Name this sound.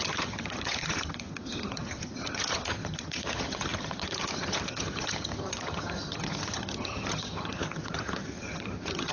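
plastic bag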